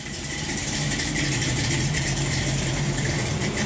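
A car engine idling steadily, fading in over about the first second.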